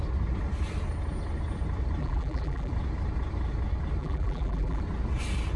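Loaded heavy truck's diesel engine idling with a steady low rumble, with two short hisses of air from its air brakes, about half a second in and near the end.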